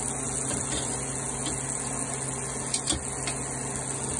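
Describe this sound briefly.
Flour-coated pork ribs deep-frying in a pan of hot oil: a steady sizzle and bubbling, over a steady low hum.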